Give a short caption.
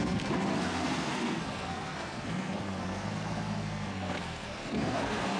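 Four-wheel-drive engines revving up and down under load during a snatch-strap recovery of a Toyota LandCruiser from deep mud, with a steady rushing noise and two sharp knocks.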